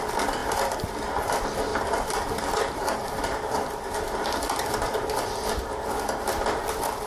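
A hand brace turning a 3/4-inch Jennings-pattern auger bit as it bores a holdfast hole down into a softwood workbench apron: a steady rasping cut with a regular crunch about every half second as the brace is cranked.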